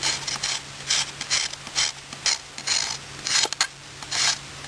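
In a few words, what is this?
knife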